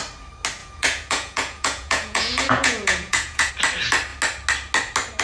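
A fast, even run of sharp taps, about four to five a second, stopping abruptly, with a short voice sound partway through.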